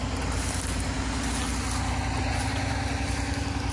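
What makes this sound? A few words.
diesel engine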